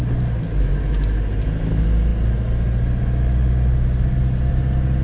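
Car engine and road noise heard from inside a moving car: a steady low hum.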